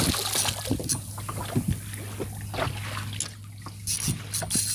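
Water splashing and sloshing at a small boat's side as a hooked fish thrashes at the surface. The splashing is loudest in the first moments, with irregular splashes after, over a steady low hum.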